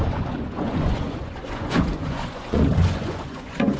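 Wind buffeting the microphone and water slapping against a small fishing boat's hull, with a couple of sharp knocks, one about two seconds in and one near the end.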